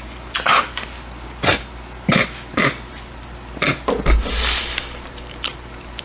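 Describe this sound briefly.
Person chewing a bite of dry, unfrosted Pop-Tart pastry: scattered soft crunches and mouth clicks.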